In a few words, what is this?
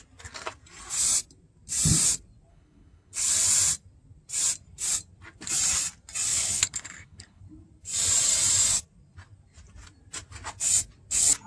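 spray can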